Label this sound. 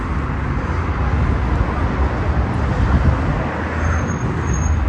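urban ambience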